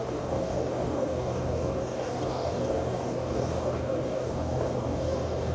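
Steady low hum of a purse seiner's engines and deck machinery under a noisy wash, with a few faint high gull calls about two and a half seconds in.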